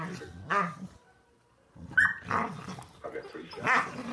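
Two dogs play-fighting: low growling with a few short, sharp barks, one about a second in, one after a brief silent pause, and one near the end.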